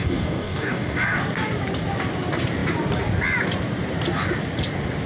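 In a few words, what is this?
crow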